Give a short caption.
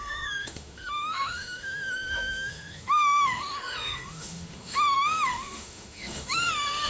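Newborn puppies squeaking and whimpering.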